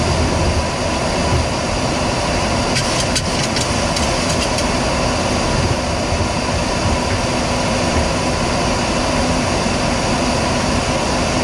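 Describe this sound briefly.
Boeing 737-800 flight-deck noise in flight: a steady rush of air with an even hum underneath, and a few faint clicks scattered through it.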